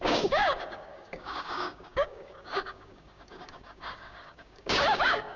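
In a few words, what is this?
woman's voice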